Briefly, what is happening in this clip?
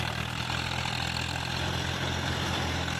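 Diesel tractor engine running steadily under load while it drags a rotary tiller through a flooded paddy field.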